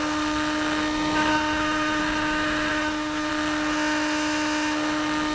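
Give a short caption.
A small electric RC plane in flight, heard from its onboard camera.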